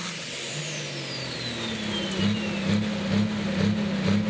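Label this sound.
pulling tractor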